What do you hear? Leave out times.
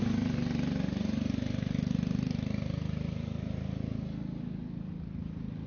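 Motor vehicle engine passing by.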